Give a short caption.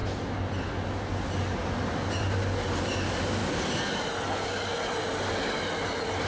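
Diesel-hauled commuter train coaches rolling past close by, wheels clacking over the rail joints with bursts of high wheel squeal.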